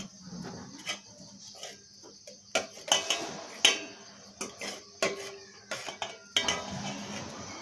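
Metal spoon clinking and scraping in a metal cooking pot and against steel bowls: a string of irregular sharp clinks and knocks, each ringing briefly.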